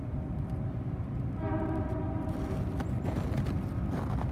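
Locomotive horn of an approaching freight train, one short blast about one and a half seconds in, heard over a steady low rumble.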